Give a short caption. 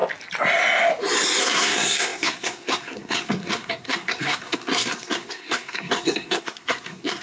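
Close-miked eating: several sharp breaths in and out, heavy from the heat of very spicy kimchi stew.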